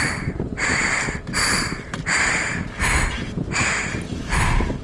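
A person panting heavily and out of breath, about seven loud breaths roughly one every three-quarters of a second.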